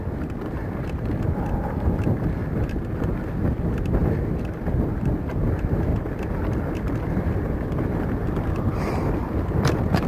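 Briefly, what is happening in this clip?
Wind buffeting the microphone: a continuous, uneven low rumble with a few faint clicks.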